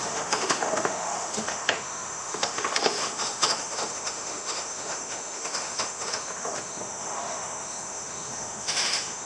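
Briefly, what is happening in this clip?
Steady high-pitched insect buzz, with scattered clicks and knocks of hand tools and plastic body parts as a scooter is taken apart.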